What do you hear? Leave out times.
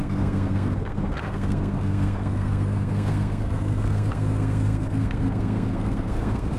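A tuk-tuk's small engine running while under way, its pitch shifting now and then as it speeds up and slows, with wind buffeting the microphone.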